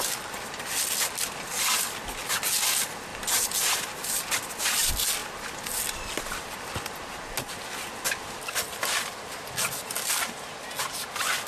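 Knife work on a coconut: irregular sharp knocks and rasping scrapes as the blade cuts and shaves the husk.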